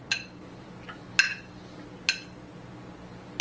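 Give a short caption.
A fork clinking against a plate while eating.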